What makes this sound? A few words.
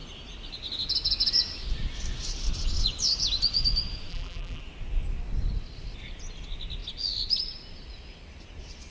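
songbird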